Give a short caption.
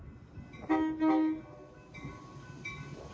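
Metra commuter train arriving.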